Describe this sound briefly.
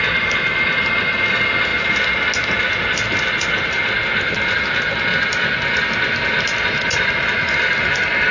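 Model freight cars rolling along the track.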